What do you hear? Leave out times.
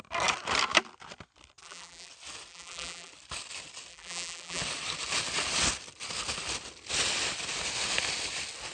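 Paper wrapper being handled and crumpled.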